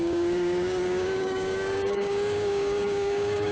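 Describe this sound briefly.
Honda CBR600F inline-four engine at high revs under hard acceleration, heard onboard with wind rush.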